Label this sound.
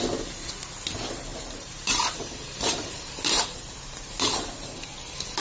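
spatula and wok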